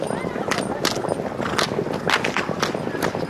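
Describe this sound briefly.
A horse herd being driven across a field: short shouted calls and many sharp cracks scattered throughout.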